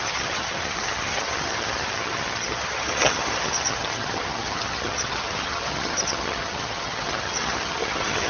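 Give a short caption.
Small sea waves washing and lapping against shore rocks.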